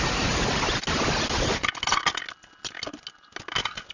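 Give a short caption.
Carpentry work: dense clattering, knocking and scraping of boards and hand tools.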